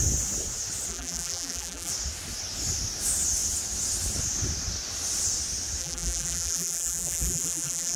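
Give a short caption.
Hurricane wind gusting with rain, a high hiss over a low rumble of wind buffeting the microphone.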